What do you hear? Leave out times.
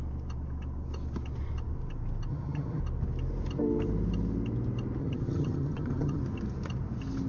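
BMW i8's 1.5-litre turbocharged three-cylinder engine, heard inside the cabin.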